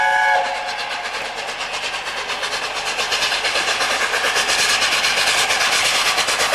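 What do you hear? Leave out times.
LNER A4 Pacific steam locomotive approaching at speed with its train.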